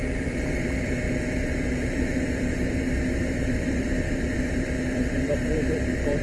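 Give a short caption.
An engine running steadily at constant speed, a low even hum that holds one pitch throughout.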